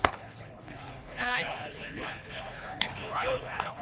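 One sharp crack of a baseball at home plate about a third of a second in, with a fainter click about three seconds in, amid players and spectators calling out.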